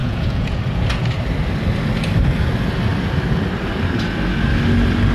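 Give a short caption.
Steady low rumble of street traffic.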